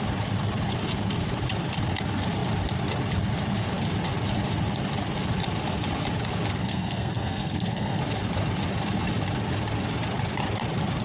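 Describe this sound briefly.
Sparse, light clicks and ticks of a screwdriver's metal tip on the screws of a plastic stand-fan motor housing as they are turned, over a steady low background hum.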